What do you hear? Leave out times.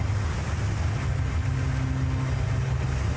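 Loud, steady arena ambience dominated by a deep low rumble, with faint held tones coming and going over it.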